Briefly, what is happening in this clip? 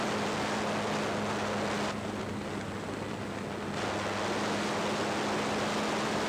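RC model airplane's motor and propeller running steadily at high throttle, heard from a camera mounted on the plane, with a steady drone and a rush of airflow noise.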